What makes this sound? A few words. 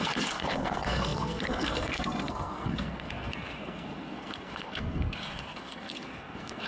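water splashing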